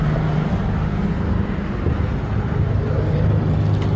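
A steady low mechanical hum, like a motor or engine running, under a faint rushing noise.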